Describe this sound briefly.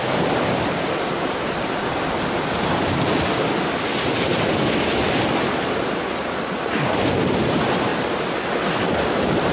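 Ocean surf.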